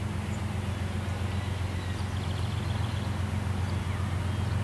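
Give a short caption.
Diesel freight locomotives approaching with a steady low engine drone that grows gradually louder, while birds chirp over it.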